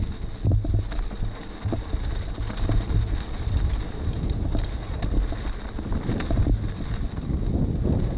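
Wind rumbling on the microphone, with scattered knocks and bumps.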